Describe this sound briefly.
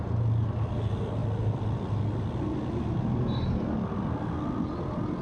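Wind rumbling on the microphone of a moving bicycle, with road noise from riding along a wet street.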